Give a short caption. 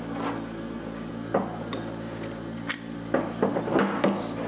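Metal clicks and knocks of a new water heater element being turned into its tank fitting by hand and an element socket being fitted over its hex.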